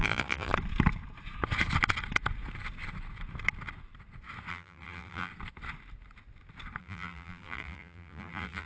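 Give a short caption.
Mountain bike descending a rough dirt trail at speed: a continuous rush of wind and tyre noise over loose dirt, broken by frequent sharp rattles and knocks as the bike hits bumps.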